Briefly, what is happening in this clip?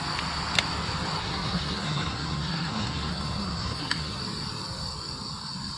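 Steady high chirring of night insects, such as crickets, runs throughout.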